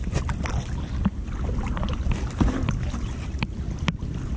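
Kayak paddling on calm water: scattered small splashes and knocks over a low wind rumble on the microphone.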